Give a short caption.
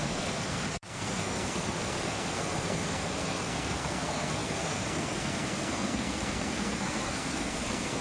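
Bara Bakhra waterfall pouring over rock ledges, heard close to the falls: a steady, loud rush of falling water.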